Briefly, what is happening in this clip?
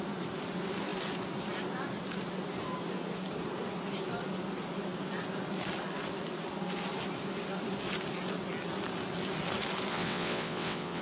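Wild honeybees from a disturbed hive buzzing around in a steady swarm hum, with a thin, steady high-pitched insect tone above it.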